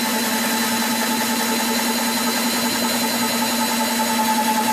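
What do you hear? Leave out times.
Cordless drill boring a hole into the wooden body of an oud.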